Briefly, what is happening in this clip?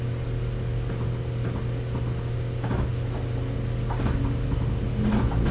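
Room noise from a live cam: a steady low electrical hum.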